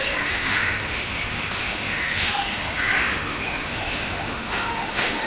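A chicken pecking grain off a concrete floor, scattered sharp taps at irregular intervals, with short bird calls in the background.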